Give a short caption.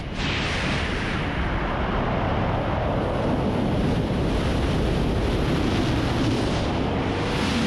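Rushing airflow of a wingsuit freefall buffeting a GoPro action camera's microphone.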